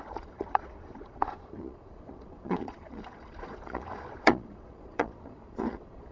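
Sharp knocks and bumps on a small fishing boat: about six separate hits spread over the seconds, the loudest about four seconds in.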